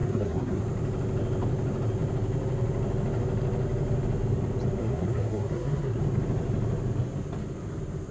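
Motorized canoe's engine running steadily, a constant hum with a deep drone under it; it eases off a little shortly before the end.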